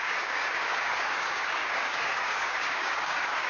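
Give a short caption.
Applause: many hands clapping steadily.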